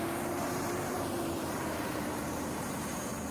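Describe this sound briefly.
Diesel engine of an automated side-loader garbage truck running.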